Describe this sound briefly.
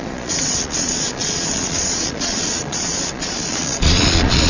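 Aerosol spray can of anti-corrosion primer hissing as it is sprayed in many short bursts.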